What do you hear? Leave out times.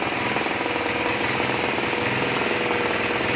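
Motorized disinfectant sprayer running steadily, its pump chattering under the hiss of spray from the wand.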